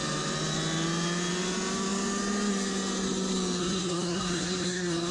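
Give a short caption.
Small gas engines of GoPed GoQuad racing quads running together, heard from onboard one quad.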